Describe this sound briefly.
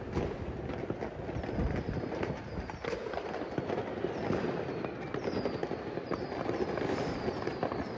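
Fireworks going off all across a city: a dense, continuous mix of bangs and crackling from rockets and firecrackers, near and far.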